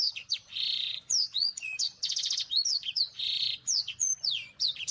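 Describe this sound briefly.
Small songbird singing quick runs of high, sharp, falling notes, in phrases broken by short pauses. This is a masteran recording, played to set off white-rumped shamas.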